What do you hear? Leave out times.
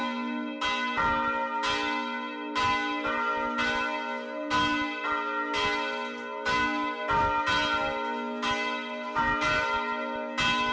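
Church bells ringing together in full peal (plenum), heard close up from inside the belfry.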